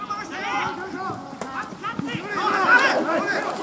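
Several men's voices shouting and calling over one another during live rugby play, loudest a little past halfway.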